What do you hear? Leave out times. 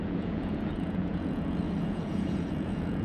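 Steady low rumbling noise.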